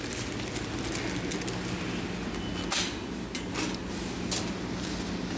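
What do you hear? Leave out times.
Crinkling and rustling handling noises over a steady low hum of store background.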